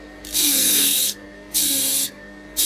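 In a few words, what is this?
disc sander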